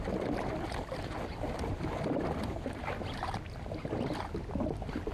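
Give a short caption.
Small waves lapping and slapping irregularly against the hull of a drifting jet ski, with the engine off.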